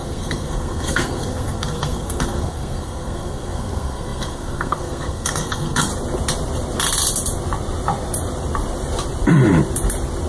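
A plastic zip tie being threaded and pulled tight around a Y-axis linear bearing on an acrylic bed plate: scattered light clicks and plastic rattles, then a short buzz falling in pitch, the loudest sound, near the end as the tie is drawn through its lock.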